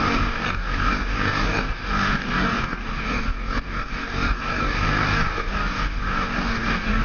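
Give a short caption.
Racing go-kart engine at full throttle, heard on board the kart. Its pitch rises and falls as the driver brakes and accelerates through the corners.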